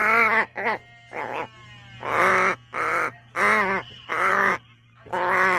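Pet crow calling repeatedly: about ten short caws with brief gaps between them.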